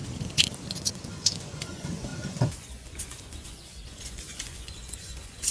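Scattered small clicks and taps of hands handling food over an aluminium mixing bowl, over a low rumble that drops away about two and a half seconds in.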